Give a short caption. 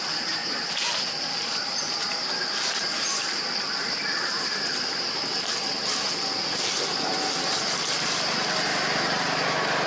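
Steady high-pitched insect drone, the kind made by crickets or cicadas, with a few sharp clicks over it.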